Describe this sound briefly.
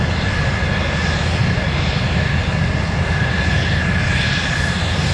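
Jet fighter engines running at taxi power.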